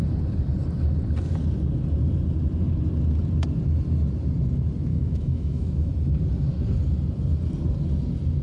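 Distant Airbus A320-216 jet airliner passing high overhead, its CFM56 turbofan engines heard as a steady low rumble.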